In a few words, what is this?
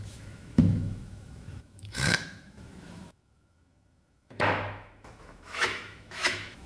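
band saw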